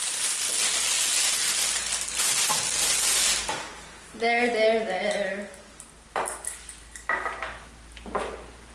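Plastic wrapping crinkling and rustling as it is pulled off a camera lens, then a few sharp clicks as the bare lens is handled.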